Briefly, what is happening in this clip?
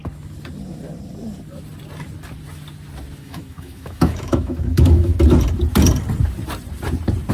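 A low steady hum, likely the boat's motor.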